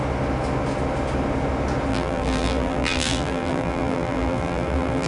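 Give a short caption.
Small flat screwdriver prying parts off a rusty model jet on a stainless steel tray: a handful of sharp clicks and taps of tool and parts on metal, over a steady mechanical hum.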